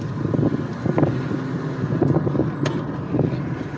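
Moving car heard from inside the cabin: a steady engine and road rumble, with wind buffeting the phone's microphone and a sharp click near the end.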